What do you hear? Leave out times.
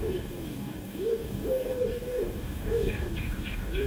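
Nature-sounds tape played back on a Unitra Uwertura M1417S reel-to-reel tape recorder.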